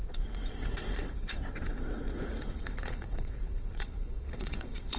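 Handling noise from a Damned Designs Djinn folding knife being worked apart by hand: scattered small clicks and scrapes of its parts, with one sharper click near the end.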